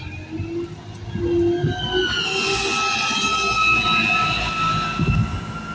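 Alexander Dennis Enviro 200 single-deck bus giving off an excruciating high-pitched squeal as it pulls away. The squeal is several steady shrill tones at once; it grows loud about one and a half seconds in and fades near the end.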